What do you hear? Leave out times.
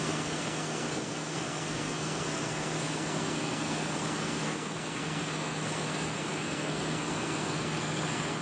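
Vintage Westinghouse 5,000 BTU window air conditioner running, its reciprocating compressor and fan making a steady hum with a whine.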